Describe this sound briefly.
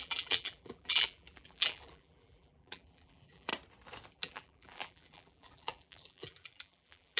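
Irregular metallic clicks and clinks from a steel spanner working the nut on the threaded end of a car's rear trailing arm.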